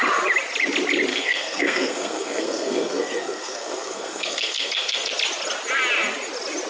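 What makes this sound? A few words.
birds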